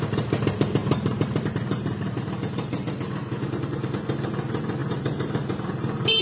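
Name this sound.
motorcycle engine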